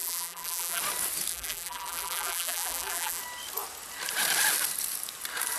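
Axial SCX10 scale crawler's electric motor whining steadily as the truck creeps over the forest floor, with a few bursts of rustling and crunching as its tyres and body push through moss, twigs and brush.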